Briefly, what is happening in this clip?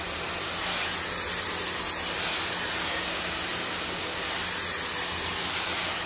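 Handheld hair dryer switched on and running: a steady rush of blown air over a low motor hum, swelling and easing a little as it is moved over the hair.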